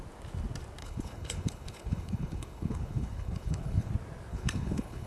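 Small clicks and rubbing as a spinning reel is fitted into a plastic rod reel seat, over an irregular low rumble of handling noise.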